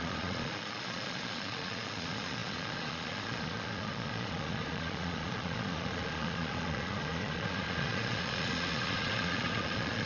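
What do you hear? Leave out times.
Steady hum and hiss of the Amtrak Silver Meteor passenger train standing at the platform, its equipment running while it waits.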